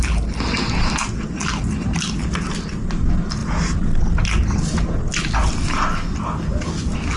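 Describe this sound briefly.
Close-miked wet chewing, lip smacking and mouth clicks of a person eating rice and chicken by hand.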